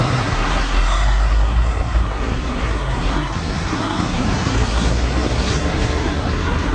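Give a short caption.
Steady low rumble of a car driving through street traffic, heard from inside the car, with other vehicles passing close by.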